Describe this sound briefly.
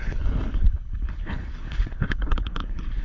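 Plastic sled scraping and hissing over packed snow, with a steady wind rumble on the microphone.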